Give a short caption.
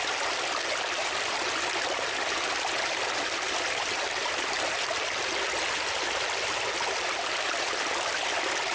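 Shallow stream water running and splashing over rocks in a small cascade: a steady, even rush, bright and hissy, with little deep rumble.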